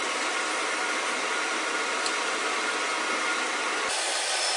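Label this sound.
saw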